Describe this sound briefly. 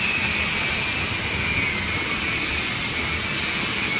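N gauge model trains running on the layout's track.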